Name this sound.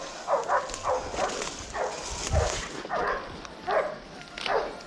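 dog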